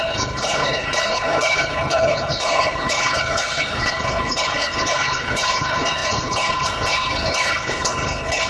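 Metal bells ringing together without pause, in a dense, loud clangour struck again about twice a second.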